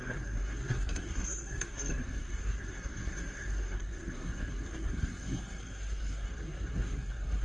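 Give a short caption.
Mountain bike rolling fast along a dirt singletrack: wind buffeting the microphone and tyre rumble, with a steady higher hum from the moving bike.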